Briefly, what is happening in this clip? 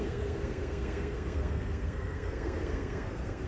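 Freight train of autorack cars rolling slowly past, with a steady rumble of steel wheels on the rails.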